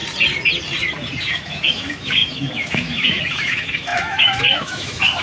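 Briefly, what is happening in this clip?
Domestic chickens clucking.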